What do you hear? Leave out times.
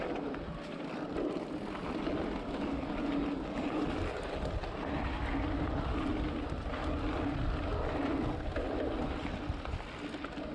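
Giant Reign E+ electric mountain bike ridden fast down a dirt trail: knobby tyres rolling over packed dirt, the bike rattling and clicking over bumps, wind buffeting the microphone, and a hum that swells and fades.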